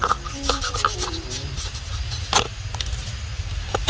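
Hands handling a white cardboard phone box and a cracked iPhone 6: a few sharp taps and clicks, with a brief rubbing scrape about two and a half seconds in.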